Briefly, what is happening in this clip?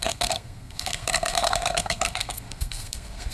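A unicorn comb worked close to the microphone as an ASMR trigger: a dense run of short scratches and clicks with a couple of brief pauses.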